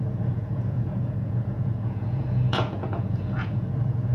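A steady low hum, with two brief clicks about three seconds in as small metal carburettor parts of a nitro model engine are handled.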